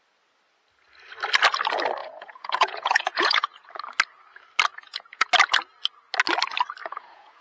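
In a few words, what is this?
swimming splashes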